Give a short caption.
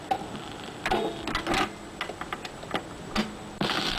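A Panasonic suitcase record player's automatic record changer cycling, which the owner thinks is a BSR changer. It makes a string of separate mechanical clicks and clunks as the tonearm swings out over a 45 and lowers.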